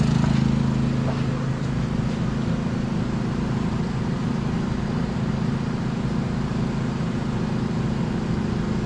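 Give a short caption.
Cummins 4500 inverter generator's engine running under about 2200 watts of load.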